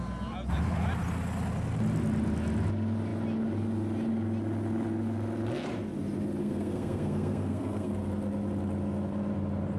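Pro-street Chevy II Nova's engine running steadily at low speed as the car rolls slowly past, with a brief rise in pitch just before the middle.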